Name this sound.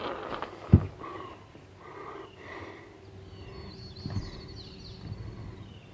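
rifle bolt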